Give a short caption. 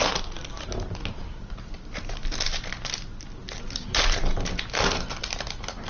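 Foil wrappers of 2019 Panini Illusions football card packs crinkling and being torn open by hand, with cards being handled.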